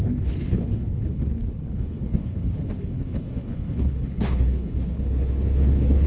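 Steady low outdoor rumble that swells in the second half, with one sharp click about four seconds in.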